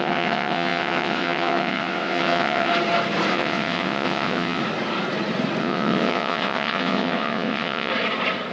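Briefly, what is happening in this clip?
Coast Guard helicopter coming in to land: rotor noise with a steady high whine.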